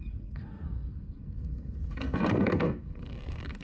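Handling noise from a small snook being held and unhooked in a kayak: a short burst of thumps and rustling about two seconds in, then softer rustling, over a low rumble.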